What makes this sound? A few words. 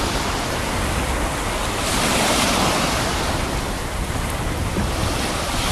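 sea waves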